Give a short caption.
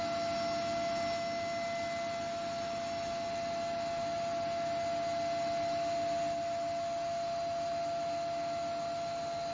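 Steady electrical hum and whine of an induction heat-treatment line heating steel oil casing, made up of several held tones.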